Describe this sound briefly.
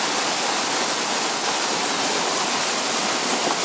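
Muddy floodwater rushing in a torrent down a swollen stream channel and over a road, a steady loud rush of water.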